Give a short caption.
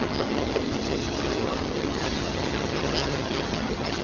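Double-stack intermodal freight train's well cars rolling past close by, the wheels rumbling and clattering over the rail.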